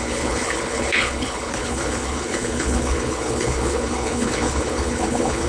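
Electric stand mixer running steadily, its paddle beating creamed butter, sugar and eggs in a metal bowl. One sharp crack a little under a second in, as an egg is broken for the bowl.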